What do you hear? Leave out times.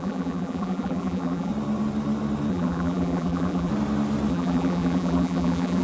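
Twin engines of a radio-controlled DC-3 scale model running at close range with a loud, steady drone.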